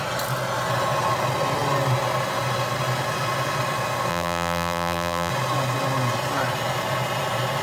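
Small propane hand torch burning with a steady rushing flame noise, loud enough to drown out speech, as it heats a plastic welding rod. A single sharp click about half a second in.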